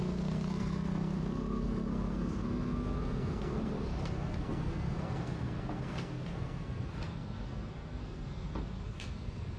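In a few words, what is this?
vehicle engine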